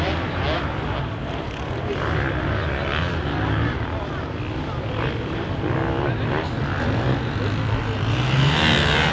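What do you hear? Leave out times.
Dirt-bike engines running, with several rising revs, over indistinct voices.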